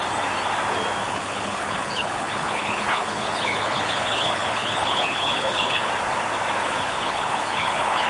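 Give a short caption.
Many small birds chirping in a dawn chorus over a steady outdoor hiss, with a faint low hum underneath.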